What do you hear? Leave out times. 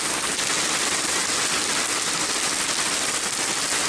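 Heavy rain pouring down steadily: a dense, even hiss with no breaks.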